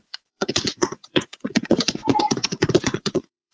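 Typing on a computer keyboard: a quick, irregular run of keystroke clicks that starts just under half a second in and stops about half a second before the end.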